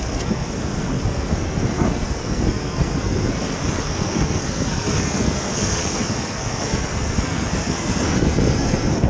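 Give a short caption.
Steady roar of the Colorado River's Hance Rapid whitewater, heard from inside the rapid aboard a raft, with wind buffeting the microphone.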